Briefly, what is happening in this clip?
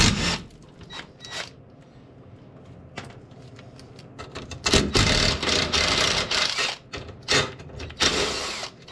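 Tool work on the bolts of an ATV plow mount: several short bursts of mechanical noise with pauses between them.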